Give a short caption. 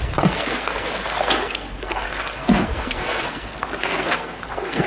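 Water sloshing and splashing as people wade through a shallow, rocky stream, with irregular sharper splashes here and there over the stream's steady flow.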